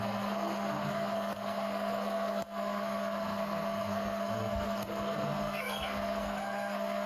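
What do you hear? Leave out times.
Hot-air popcorn maker running.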